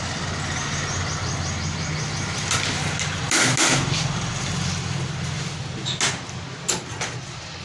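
Steady low background hum with a few sharp clicks of combs and hand tools being handled, the loudest two close together about halfway through.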